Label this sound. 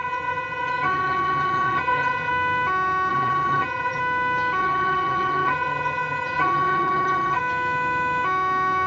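siren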